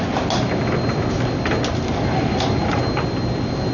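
Mobile manipulator robot running, with a steady low hum, a thin high whine and a few sharp clicks as it starts moving its arm.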